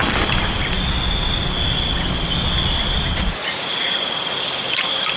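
A steady chorus of insects buzzing in several high-pitched bands. A low rumble underneath stops suddenly a little under three and a half seconds in, and there is a faint click about four and a half seconds in.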